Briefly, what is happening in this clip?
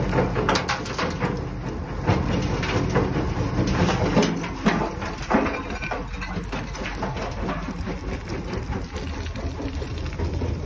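Tractor-driven Herbst Compact 700 agri crusher running, its jaws breaking up brick and stone rubble.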